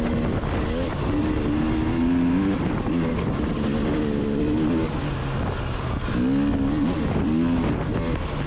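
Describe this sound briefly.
2019 KTM EXC 300 TPI two-stroke dirt bike engine running under a rider, its revs rising and falling over and over as the throttle is worked.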